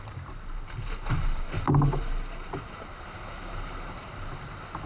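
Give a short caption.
Water lapping against a fishing kayak's hull on choppy water.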